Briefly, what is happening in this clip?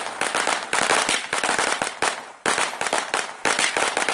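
A string of firecrackers popping rapidly in irregular clusters, standing in for gunfire.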